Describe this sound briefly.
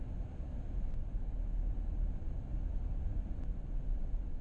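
Car on the road.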